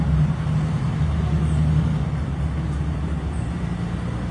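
Steady low rumble of outdoor urban background noise, a machine-like hum with a few faint high chirps over it.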